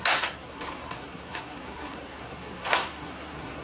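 Plastic video-camera housing being handled and worked loose by hand, giving a few sharp clicks and scrapes, the loudest just after the start and again about two and a half seconds in. The cover is held on only by clips on its sides.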